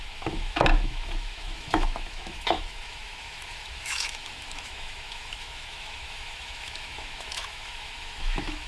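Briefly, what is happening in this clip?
Pork fat sizzling in a cast iron pan on a wood stove, with frequent sharp pops and crackles.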